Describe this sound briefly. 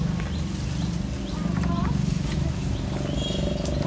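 Outdoor ambience: an unintelligible murmur of voices runs underneath.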